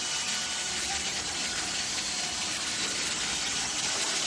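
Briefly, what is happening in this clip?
Yongpeng YP-5A-400 five-axis bridge saw's water-cooled blade cutting through stone slab: a steady, high grinding hiss with no break.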